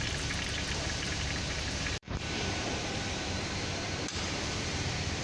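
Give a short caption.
Steady hiss of engine oil draining from the oil filter housing through a plastic drain hose.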